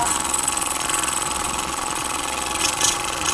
Sound effects > Vehicles
TOONVeh-CU Jalopy, Jerky, Sputters, Horns Nicholas Judy TDC
A jerky jalopy with sputters and horns.
Blue-brand, Blue-Snowball, horn, jalopy, jerky, sputter